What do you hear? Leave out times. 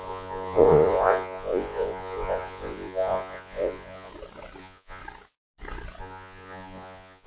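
A man's low voice praying very softly, too faint to make out words, cut by a few brief dropouts to dead silence.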